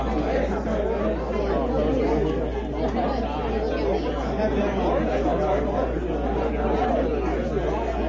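Crowd chatter: many voices talking at once in a large hall, none picked out, over a steady low hum.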